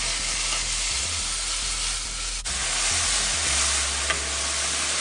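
Grated coconut, sugar and milk sizzling in a hot nonstick wok as a wooden spoon stirs the mixture, a steady hiss with the scrape of the spoon through it.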